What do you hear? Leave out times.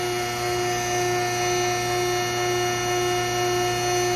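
Steady hum of an electric shop machine running, several fixed tones held throughout, consistent with the hydraulic pump motor of the press brake idling.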